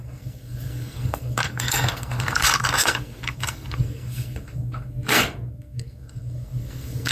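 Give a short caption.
Spring-powered toy airsoft guns firing plastic ball pellets.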